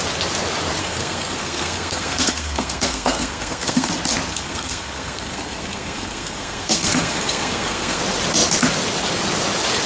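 Typing on a computer keyboard: a flurry of keystrokes about two seconds in, lasting a few seconds, then two short bursts of keys later on, over a faint steady room hiss.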